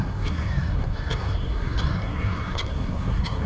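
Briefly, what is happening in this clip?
A flock of birds calling.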